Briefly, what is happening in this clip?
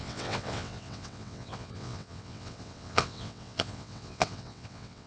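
Sharp wooden knocks from batoning.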